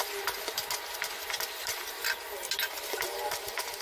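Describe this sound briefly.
A spoon stirring steamed rice flour and hot water in a stainless steel bowl: irregular scrapes and taps against the bowl.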